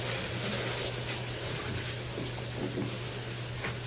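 Graphite pencil scratching softly on paper in short shading strokes, blending dark to light tones, over a faint steady low hum.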